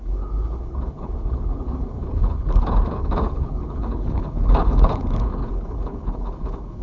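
A vehicle driving through city traffic, heard from inside the cab: a steady low engine and road rumble, with a cluster of rattles and knocks from the cab about halfway through.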